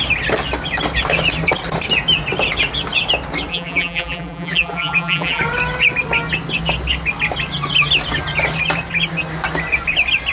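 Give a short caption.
A brood of chicks peeping continuously in quick, high cheeps.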